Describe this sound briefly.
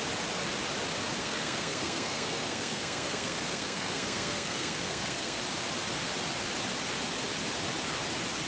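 Waterfalls pouring down a rock face close by: a loud, steady, even rush of falling water that does not change.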